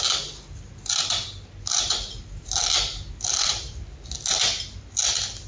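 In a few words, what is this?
lemon zester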